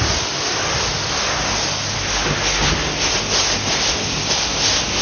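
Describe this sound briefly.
Pressure washer spraying water from its lance: a steady hissing rush with a low pump hum beneath.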